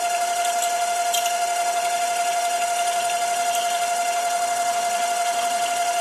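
DIY micro lathe made from a CNC rotational axis, running with a steady high whine while a 5 mm drill bores a through hole in an aluminium rod dry, without coolant. A few faint ticks come through.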